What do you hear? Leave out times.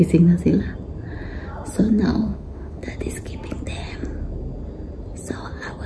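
A woman whispering.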